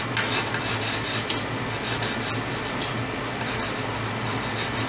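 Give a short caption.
Wooden pencil sketching on paper: light, scratchy strokes that come and go.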